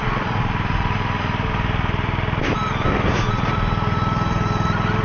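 Small engine of a walk-behind power tiller running steadily under load while it tills the soil. Two sharp knocks come about halfway through.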